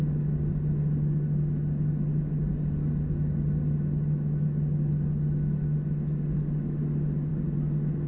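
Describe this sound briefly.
Cabin noise of a Boeing 737-700 taxiing, with its CFM56-7B engines at idle: a steady drone with a strong low hum and a rumble underneath.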